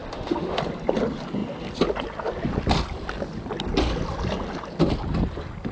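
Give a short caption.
Wind buffeting the microphone over choppy water that slaps and laps against the hull of a fishing kayak, with frequent sharp, irregular slaps.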